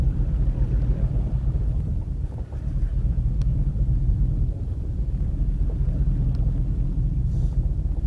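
Fishing boat's engine running with a steady low rumble, with wind noise on the microphone.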